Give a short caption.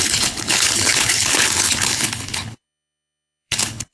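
Foil trading-card pack wrappers crinkling and tearing as they are handled and ripped open.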